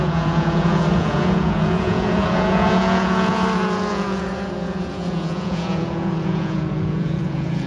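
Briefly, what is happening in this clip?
A pack of four-cylinder mini stock race cars running on a dirt oval, engines revving up and easing off in repeated waves as the cars come through the turns and pass.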